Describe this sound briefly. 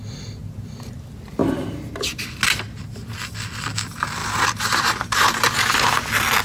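Scissors cutting through a sheet of colored paper.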